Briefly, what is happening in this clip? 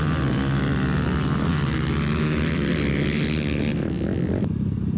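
ATV engines running and revving around a dirt arena, their pitch rising and falling over and over as the quads accelerate and back off.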